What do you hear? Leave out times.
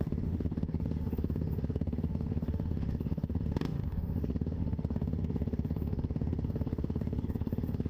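Kawasaki KX450F single-cylinder four-stroke dirt bike engine running steadily under way, heard from a helmet-mounted camera.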